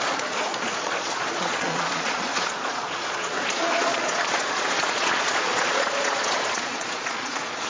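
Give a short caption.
Audience applauding.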